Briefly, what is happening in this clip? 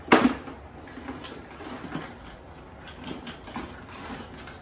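Metal kitchen tongs clacking and knocking against a plastic cooler and a stockpot as crabs are picked out and moved. A string of irregular knocks and clatters.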